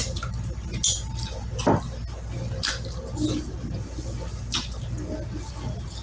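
Close-up mouth sounds of eating: fingers licked and sucked with sharp wet smacks, then chewing, with about five separate smacks a second or so apart, the first the loudest.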